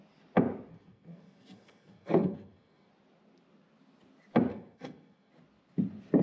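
Cedar framing boards handled and shifted against each other: a handful of short wooden knocks and rubs, spaced out, with a quicker cluster near the end.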